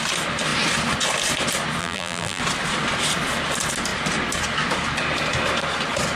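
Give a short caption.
Trading cards being handled between packs: faint clicks and light rustling.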